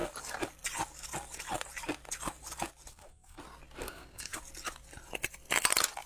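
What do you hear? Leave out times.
Ice being bitten and chewed close to the microphone.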